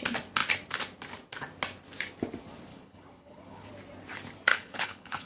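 A tarot deck being shuffled by hand: a quick run of crisp card flicks and snaps, a pause, then a few more flicks near the end.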